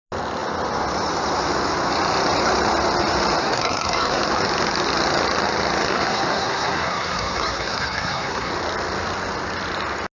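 Several go-kart engines running together on the track as a dense, steady blend of engine noise. It swells to its loudest about four seconds in as karts pass nearer, then eases off, and it cuts in and cuts off abruptly.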